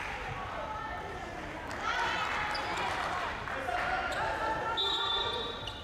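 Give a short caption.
Indoor basketball game: a basketball bouncing on the hardwood court, with players and spectators calling out in a large, echoing hall.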